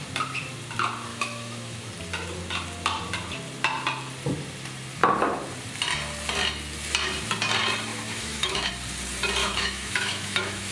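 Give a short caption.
Chopped onion frying in a thick layer of oil in a stainless steel pan, sizzling steadily while a metal utensil stirs it, clicking and scraping against the pan many times.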